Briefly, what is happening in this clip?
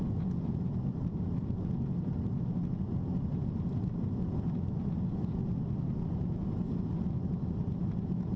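Cabin noise inside a Boeing 777-300ER airliner descending from cruise: a steady low rumble of engine and airflow noise that does not change.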